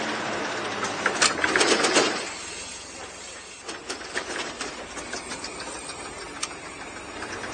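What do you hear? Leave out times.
Ladder-lift truck running its lift, the motor and winch driving the platform along the ladder boom with metallic rattling and clicks.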